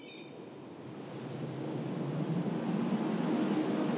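A rushing noise that swells steadily louder, with a brief high chirp right at the start.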